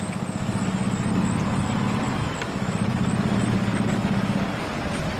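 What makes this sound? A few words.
engine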